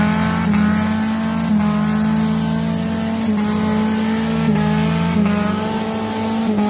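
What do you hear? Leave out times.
Off-road 4x4's engine held at high revs under full throttle.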